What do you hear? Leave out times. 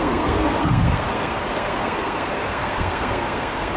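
Cow moose calling.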